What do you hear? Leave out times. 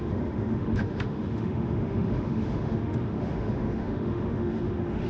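Car being driven, its engine and road noise heard steadily from inside the cabin.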